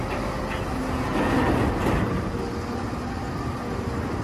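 A heavy vehicle running steadily: a loud, even engine-and-road rumble with a faint hum of steady tones.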